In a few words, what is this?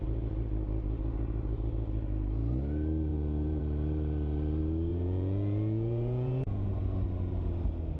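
motorcycle engine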